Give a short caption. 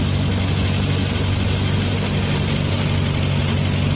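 Vehicle engine and road noise heard from inside the cabin while driving: a steady low hum that swells louder briefly a few times.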